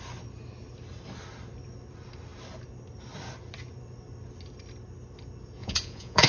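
Soft handling of pastry dough in a metal cake pan over a low steady hum, then two sharp knocks a little past five and a half seconds in, the second louder, as a pizza cutter is set down on the countertop.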